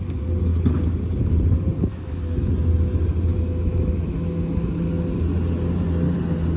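Komatsu PC210 hydraulic excavator's diesel engine running steadily under digging load, a low hum with a steady whine above it. A second steady tone joins about four seconds in as the arm swings. Near the end comes a short rattle as soil pours from the bucket into the dump truck's bed.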